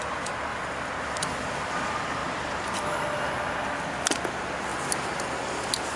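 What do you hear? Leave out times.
Steady rushing background noise with scattered light clicks of pliers and small wire connectors being handled as the control is wired.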